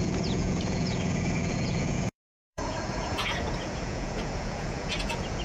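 Outdoor ambience: a low hum fading away, with faint short bird chirps scattered through it. The sound cuts out completely for about half a second a little before halfway, then the chirping ambience resumes.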